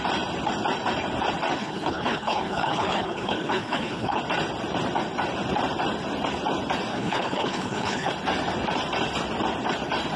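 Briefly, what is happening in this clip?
Freight train of tank wagons rolling past close by: steel wheels clacking over the rail joints in a continuous string of sharp knocks, over a steady rumble.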